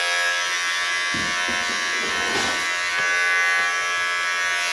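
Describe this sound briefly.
Corded electric hair clippers buzzing steadily while shaving hair close to the scalp.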